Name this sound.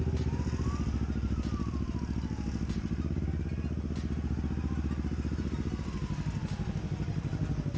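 police siren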